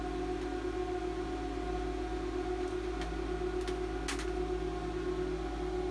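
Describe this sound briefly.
Cooling fans of several running AntMiner S9 Bitcoin miners, a loud steady whir with a constant hum.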